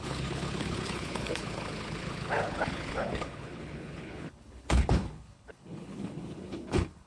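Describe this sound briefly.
A steady low rumble.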